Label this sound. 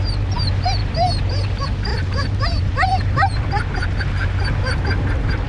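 animal calls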